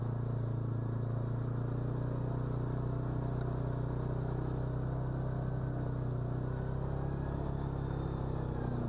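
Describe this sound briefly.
Arctic Cat 700 ATV engine running low.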